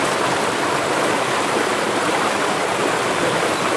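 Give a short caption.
Mountain stream water running steadily over a small rock cascade into a shallow pool.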